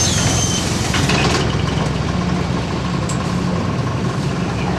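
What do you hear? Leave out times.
Inside a MAZ 206.085 city bus, its Mercedes-Benz OM904LA four-cylinder turbodiesel running with a steady low drone.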